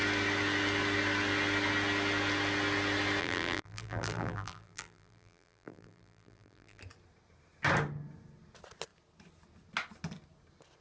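Metal lathe running as a twist drill in the tailstock chuck bores into a spinning aluminium bar; the steady machine noise cuts off abruptly about four seconds in. After that come scattered clicks and knocks of a 6 mm x 1 mm metric thread being tapped, with one loud knock about eight seconds in.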